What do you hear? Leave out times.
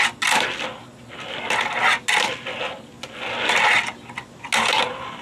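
Tech Deck fingerboard's tiny wheels rolling across a wooden tabletop and up a small quarter-pipe ramp in repeated short swells, broken by sharp clacks of the board's deck hitting the surfaces.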